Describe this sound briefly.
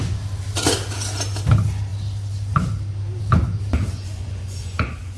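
Knife blade knocking on a round wooden chopping block as a crinkle-cut knife slices sausage.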